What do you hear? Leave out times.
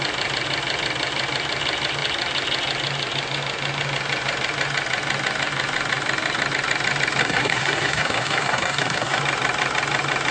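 Small homemade twin-cylinder, double-acting brass steam engine running fast on live steam, a rapid, even mechanical beat that holds steady. It is belt-driving a small DC motor as a generator, so it is running under load.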